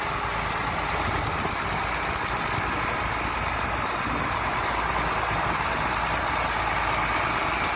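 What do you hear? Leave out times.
Heavy farm tractor engines running steadily under load.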